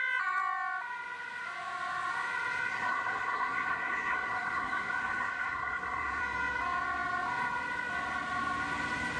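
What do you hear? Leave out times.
Two-tone hi-lo sirens of Dutch emergency vehicles wailing over passing traffic.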